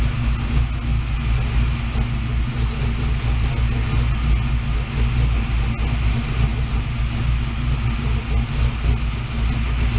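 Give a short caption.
1965 Ford Falcon engine running on its first start, a steady loud idle.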